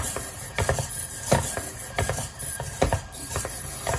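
Tomy i-SOBOT toy humanoid robot walking sideways, its steps making a series of short taps and clicks, roughly one every half second to a second.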